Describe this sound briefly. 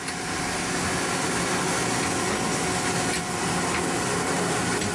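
A Daewoo Puma 160 GT CNC turning center running under power: a steady machine hum with several steady tones, broken by an occasional click or knock.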